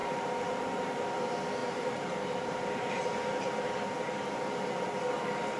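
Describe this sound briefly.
A machine's fan running steadily: an even whir with a steady hum of a few tones on top.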